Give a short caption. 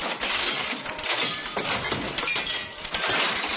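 Trolleybus window glass being smashed, with several loud crashes and the tinkling of falling glass, as the bus is broken up for scrap.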